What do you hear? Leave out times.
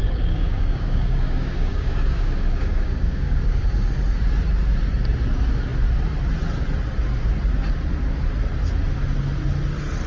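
City street traffic: car engines running and tyre noise as a continuous rumble.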